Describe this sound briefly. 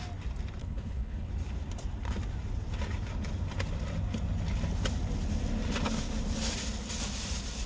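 Plastic bags and food packages rustling and clicking as they are handled, over a steady low rumble of street traffic.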